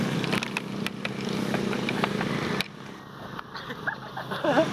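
Outdoor location sound: a steady low hum with noise, like nearby traffic or an engine, that cuts off abruptly about three seconds in to quieter ambience with a few short gliding calls near the end.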